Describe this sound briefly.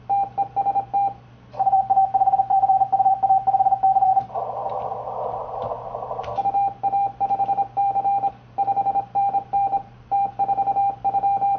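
Morse code from a Yaesu FT-1000MP transceiver: a steady mid-pitched beep keyed on and off in dots and dashes as a CQ call is sent on the 40 m band.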